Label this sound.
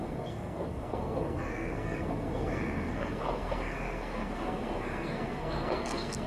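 crow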